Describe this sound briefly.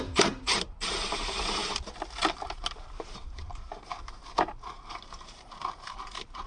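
A wrench working a rusted bolt on a car's fuel filler pipe bracket.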